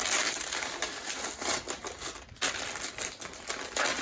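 Red gift wrapping and white tissue paper crinkling and rustling in irregular crackles as a present is unwrapped by hand.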